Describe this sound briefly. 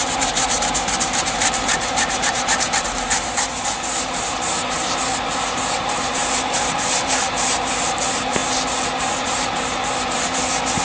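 A small stiff brush scrubbing mold off the edge of a water-damaged 2-inch quadruplex videotape pack in rapid back-and-forth strokes, a dry scratchy rubbing. A steady electrical hum runs underneath.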